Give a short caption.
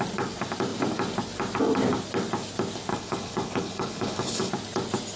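Fingertips tapping a miniature drum Christmas ornament in a quick, even beat.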